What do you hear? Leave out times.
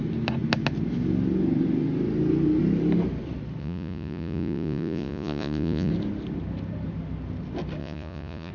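A knife cutting fresh sardines into bait chunks on a plastic cutting board: sharp taps and clicks as the blade hits the board, in small clusters.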